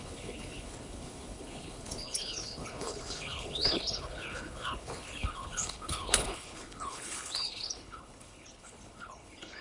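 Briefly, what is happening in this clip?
Songbirds singing at dawn: repeated quick high trills and short chirps from several birds over a quiet, even background.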